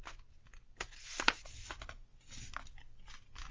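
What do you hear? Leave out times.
A sheet of paper being folded by hand on a cutting mat: repeated rustling and sliding as it is lifted, turned and smoothed.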